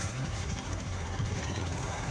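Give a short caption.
A steady low mechanical hum, like a motor or engine running.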